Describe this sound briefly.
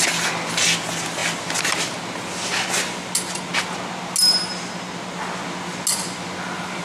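Metal thurible swung on its chains during an incensing, the chains and lid clinking against the censer bowl.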